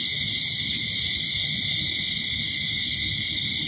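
Steady night chorus of crickets and other insects, a continuous high-pitched drone, with a couple of faint short chirps above it.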